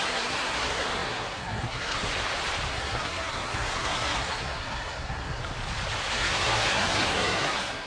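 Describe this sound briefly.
Small waves breaking and washing up a sandy beach right at the microphone.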